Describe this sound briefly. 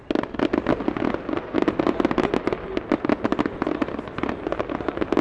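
Fireworks going off.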